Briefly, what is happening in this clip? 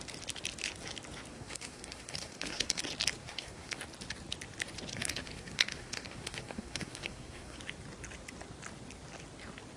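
A cat chewing a piece of banana: faint, quick clicks of its mouth.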